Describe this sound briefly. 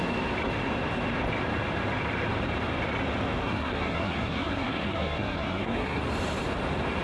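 Class 20 diesel locomotive running as it hauls a train of passenger coaches slowly round a curve, with a steady low rumble of engine and wheels.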